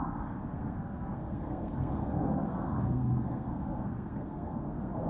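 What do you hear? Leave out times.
Low, steady outdoor rumble of distant road traffic.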